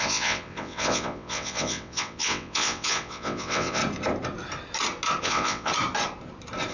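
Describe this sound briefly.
Rust and old scale being scraped by hand off the steel frame rail of a 1957 Chevy 3100 pickup beside the front shock mount. Quick, scratchy rasping strokes come in bursts with brief pauses between them.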